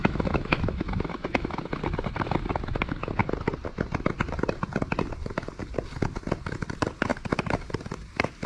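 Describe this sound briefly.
Skate blades scraping and crackling across natural lake ice in a dense, continuous hiss of small clicks.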